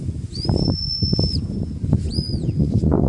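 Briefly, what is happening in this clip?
Shepherd's whistle commands directing a working sheepdog on the drive.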